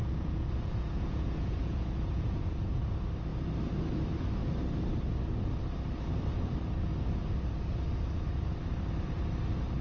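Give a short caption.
Honda Rebel 1100 DCT's parallel-twin engine running steadily at highway cruising speed, with heavy wind rush on the microphone over it.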